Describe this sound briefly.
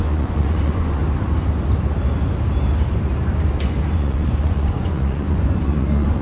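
Insects trilling steadily in a high, even band over a constant low rumble.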